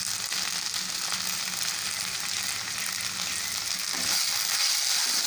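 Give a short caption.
Brinjals, onion and green chillies sizzling as they fry in hot oil in a pan.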